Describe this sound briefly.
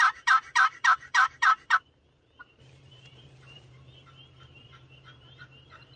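Turkey yelping.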